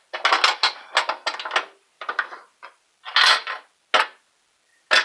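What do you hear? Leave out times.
Close-up handling noise.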